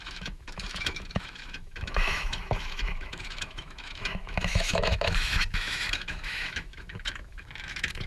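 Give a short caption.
Manual anchor windlass worked by a lever handle: irregular ratchet clicks and metal clanks, hauling in the anchor.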